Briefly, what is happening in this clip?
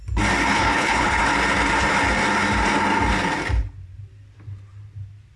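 Saeco Intelia's built-in ceramic burr coffee grinder running in service test mode.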